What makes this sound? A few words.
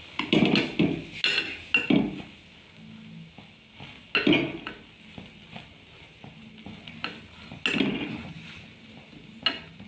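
frying pan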